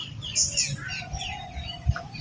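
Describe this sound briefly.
Birds chirping.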